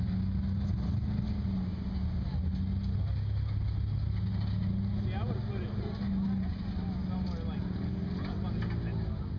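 Competition rock-crawler buggy's engine running throughout, its pitch and level rising and falling as it is throttled up and down while crawling over rocks.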